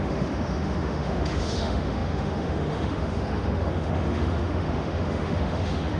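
Outdoor quayside ambience: a steady low rumble with an even background hiss, faint distant voices, and a short bird call about a second in.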